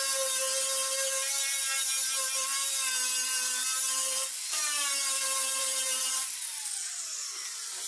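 Angle grinder running with a steady high whine as its disc grinds the bare steel of a dented car trunk lid, dipping briefly about four and a half seconds in. About six and a half seconds in it is switched off and winds down with a falling whine, followed by a single light click near the end.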